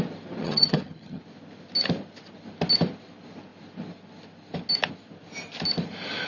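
Orion Advantage Touch battery charger's touchscreen giving a short high key-press beep with each tap, about six times at an uneven pace.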